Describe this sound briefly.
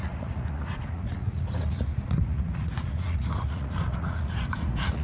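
Small dogs panting as they play with balls on grass, with short rustles and knocks.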